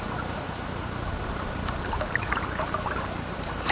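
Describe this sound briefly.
Near quiet: faint water sloshing around a small boat, with a few soft splashes.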